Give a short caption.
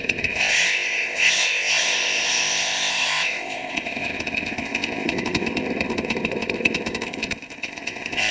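Husqvarna 372XPW two-stroke chainsaw, its carburetor and chain still being dialed in, revved up and dropped back again and again.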